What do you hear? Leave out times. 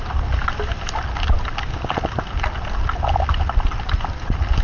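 Underwater sound picked up by a GoPro inside its waterproof housing, muffled: a low rumble of water moving past, with many scattered sharp clicks and crackles.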